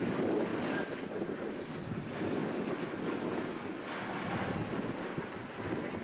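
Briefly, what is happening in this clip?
P-3C Orion's four Allison T56 turboprop engines running in a steady, loud drone as the aircraft flies past overhead.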